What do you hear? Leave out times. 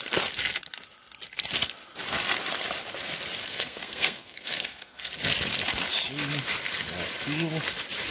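Plastic bin bags and packaging rustling and crinkling as they are pulled about and rummaged through by hand, with a few brief pauses.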